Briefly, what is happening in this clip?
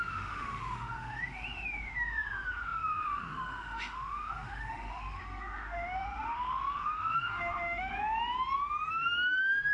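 Several police and ambulance sirens wailing at once as the vehicles drive past.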